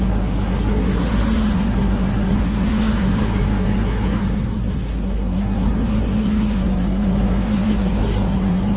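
Nissan engine of a wooden motor boat running steadily under way, a loud, even drone, with water rushing and spraying along the hull.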